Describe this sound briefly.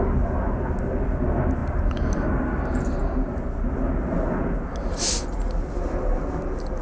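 Steady low rumbling background noise.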